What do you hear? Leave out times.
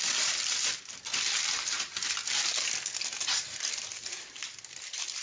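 Aluminium foil crinkling and crackling as hands roll a foil-wrapped log of pork sausage paste tight and twist its ends shut.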